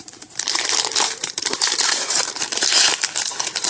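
Foil wrapper of a Pokémon TCG Steam Siege booster pack crinkling and tearing as it is pulled open by hand, a dense run of irregular crackles.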